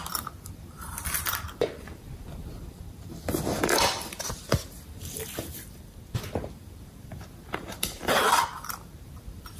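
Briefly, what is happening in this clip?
Hard plastic novelty containers handled and opened by hand.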